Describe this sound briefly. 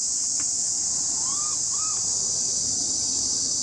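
Steady high-pitched insect drone, typical of a cicada chorus in tropical forest, with short chirping calls repeated in twos and threes throughout.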